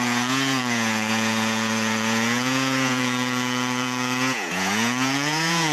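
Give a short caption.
Two-stroke chainsaw running at high revs while cutting through ice, its engine pitch dropping and climbing back several times.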